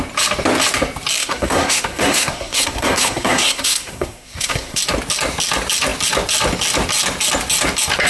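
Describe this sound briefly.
Metal engine crankcase halves being worked apart by hand.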